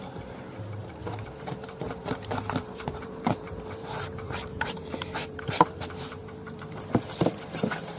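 Chopped garlic slid off a plastic cutting board onto minced meat, then hands kneading the raw mince in a bowl: irregular soft wet squelches and clicks, coming thicker and louder near the end.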